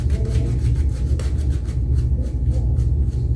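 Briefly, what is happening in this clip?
Boar-bristle shaving brush worked over a lathered face: a faint, quick, even rubbing of bristles through shaving-soap lather, over a low steady hum.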